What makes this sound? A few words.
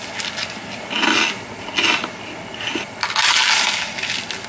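knife on toast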